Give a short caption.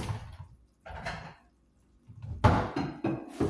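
Kitchen clatter from things being handled.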